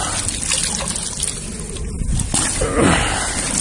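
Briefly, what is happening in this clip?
Lake water sloshing and splashing around a wet fabric carp sling dipped into the shallows, with water dripping and trickling off it as it is lifted.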